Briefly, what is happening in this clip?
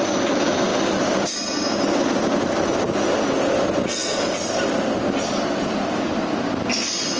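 A Class 90 electric locomotive and its train of coaches running slowly through the station, a steady rumble throughout.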